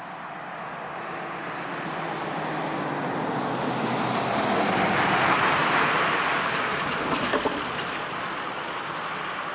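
A car driving past, its tyre and road noise swelling to a peak about halfway through and then fading as it drives away. A quick run of sharp thumps comes near the end of the pass, as its wheels cross the rails.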